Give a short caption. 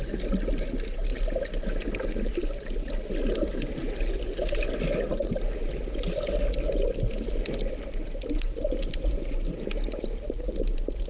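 Muffled underwater sound of water moving around a camera held just below the surface, a steady low sloshing rumble with scattered faint clicks throughout.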